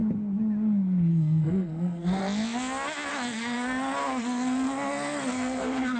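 Proton Satria Neo S2000 rally car at full attack: the engine note falls as the driver comes off the throttle, then climbs and holds at high revs as the car powers through the corner. About two seconds in, a loud hiss of tyres and flung gravel joins it as the car draws close.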